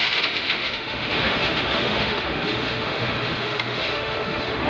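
Water from a hose spraying into the steel discharge chute of a concrete batching plant, over the steady running noise of the plant's machinery.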